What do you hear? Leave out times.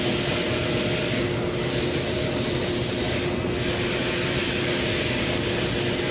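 Northwood 255-FAMT CNC router running.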